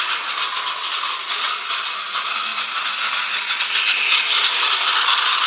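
Battery-powered toy train running: a steady whirring of its small motor and gears with a fine rattle.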